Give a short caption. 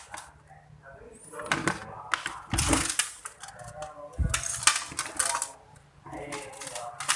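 Hard plastic clicks and knocks from a rice cooker's housing and parts being handled as it is closed up and switched on: a long irregular run of sharp taps, some of them loud.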